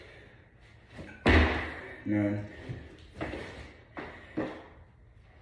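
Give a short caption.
Heavy thuds of feet landing on a stack of car tires and the concrete floor during box-jump reps with a 30-pound slam ball.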